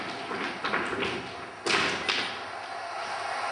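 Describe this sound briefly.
Thuds and taps over a dense rustling, scraping noise.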